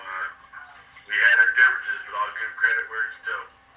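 Speech: a man talking, louder from about a second in, the words not made out.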